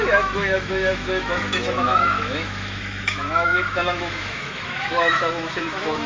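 Metal spatula stirring and tossing shredded bamboo shoots and meat in an aluminium wok, with the food frying. Voices are heard in the background, and a steady low hum stops about four and a half seconds in.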